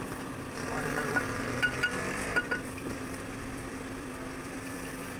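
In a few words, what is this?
metal parts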